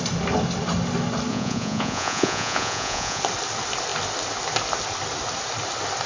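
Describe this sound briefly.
Thin potato slices frying in a pan of hot oil for homemade chips.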